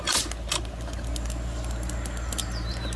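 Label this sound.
water pouring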